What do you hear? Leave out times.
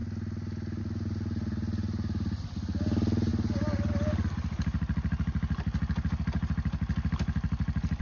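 ATV engine running as the four-wheeler approaches, getting steadily louder. It drops briefly as the quad pulls up.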